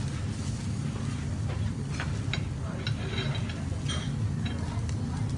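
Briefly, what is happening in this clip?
Wagyu slices sizzling on the wire mesh of a tabletop gas yakiniku grill, over a steady low hum. Scattered light clicks of tongs and chopsticks on the grill and the dishes come through.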